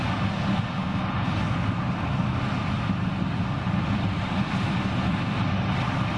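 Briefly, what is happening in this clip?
John Deere 9560STS combine and a tractor running side by side, their engines a steady loud drone under load while the combine harvests corn and unloads it on the go through its auger into a grain cart.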